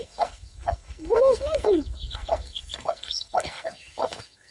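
A hen clucking in short calls with a longer, bending call about one and a half seconds in as it is caught and carried by hand, with scattered scuffs and knocks.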